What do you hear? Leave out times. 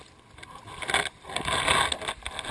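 Sea water sloshing and washing over rocks at the waterline, heard by a camera that is partly submerged at times, which muffles it. The splashing swells irregularly.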